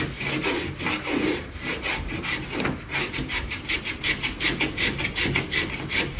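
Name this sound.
hand tool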